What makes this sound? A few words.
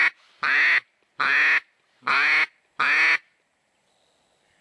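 duck call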